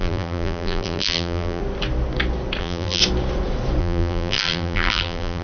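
A folded paper letter being opened by hand, with a handful of sharp crackles and rustles as its wax seal is broken and the stiff paper unfolds.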